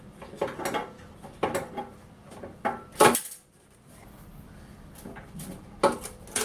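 Scattered clicks and clinks of a screwdriver and the loosened motherboard knocking against parts inside a 3D printer's housing, with one loud clack a little after three seconds in and two more clicks near the end.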